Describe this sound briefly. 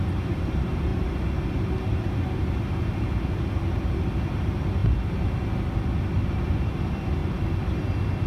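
Cabin noise inside a Rolls-Royce-powered Boeing 747-400 taxiing after landing.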